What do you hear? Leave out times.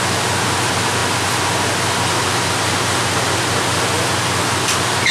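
Steady rushing noise of heavy rain and many waterfalls pouring down cliffs into the water, with a low steady hum underneath from the boat's engine.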